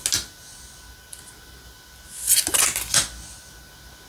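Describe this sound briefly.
Small thin-stock playing cards being pulled one at a time from the front of a hand-held deck and snapped against the others.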